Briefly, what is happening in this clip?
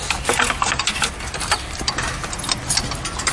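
Irregular light metallic clicks and clinks of a socket wrench and extension working a spark plug on a Subaru EJ20 boxer engine, as the plug is threaded into the cylinder head.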